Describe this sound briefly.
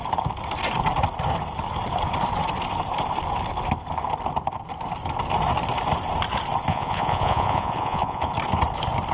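Old Town Vapor kayak hull pushing through thin broken lake ice: a steady rushing, gurgling wash of water, with frequent small clicks and crackles of ice pieces against the hull.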